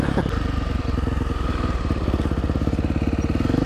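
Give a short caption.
Beta 500 RS single-cylinder four-stroke dirt bike engine through an FMF PowerCore 4 exhaust, heard from the rider's seat while riding. The pitch rises and falls repeatedly as the throttle is opened and closed.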